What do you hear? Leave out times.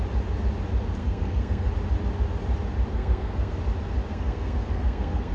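Small diesel shunter's engine running steadily, with wind buffeting the microphone.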